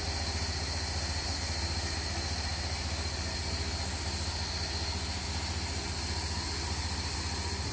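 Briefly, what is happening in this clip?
Diesel engine driving a sawmill's vertical band saw, running steadily without change in pitch or level, while the band-saw blade cuts through a log.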